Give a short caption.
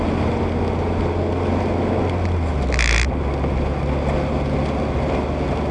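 Steady engine hum and tyre noise of a car driving on a wet road, heard inside the car's cabin.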